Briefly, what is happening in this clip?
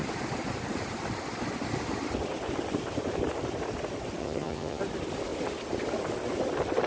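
Wind buffeting the microphone in a steady low rush, with the wash of choppy open water beneath it.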